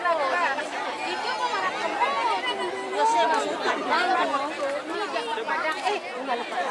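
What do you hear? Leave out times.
A large crowd chattering: many voices talking at once, with some higher-pitched calls standing out.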